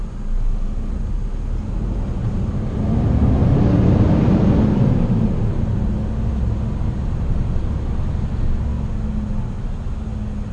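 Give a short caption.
Volvo FL city truck's diesel engine running at low speed, heard from inside the cab with a steady low hum.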